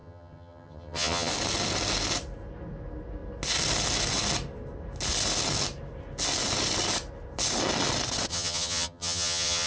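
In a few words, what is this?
electric chisel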